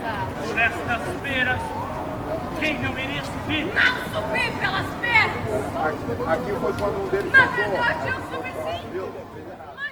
Calçadão de Londrina: Apresentação teatral: Praça Willie Davids - Apresentação teatral: Praça Willie Davids / Theatrical presentation: Willie Davids Square
Panorama sonoro: grupo apresentava uma peça teatral, em um sábado no início da tarde, como parte da programação da ação comercial “Londrina Liquida”. As falas dos atores e as músicas cantadas por eles não tinham auxílio de aparelhos amplificadores e, mesmo assim, destacavam-se dentre os sons do local. Ao entorno do grupo, muitas pessoas, dente elas crianças, acompanhavam a apresentação.
Sound panorama: group performed a theatrical play, on a Saturday in the afternoon, as part of the commercial action program "Londrina Liquida". The speeches of the actors and the songs sung by them did not have the aid of amplifying apparatuses and, nevertheless, they stood out among the sounds of the place. Around the group, many people, including children, followed the presentation.
Londrina - PR, Brazil, July 2017